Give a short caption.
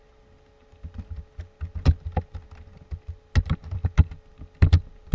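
Typing on a computer keyboard: irregular runs of keystroke clicks in three clusters as a password is entered, over a faint steady hum.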